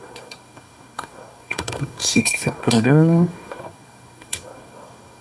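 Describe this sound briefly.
Paintbrush clicking and clinking against a ceramic watercolour palette while paint is picked up and mixed.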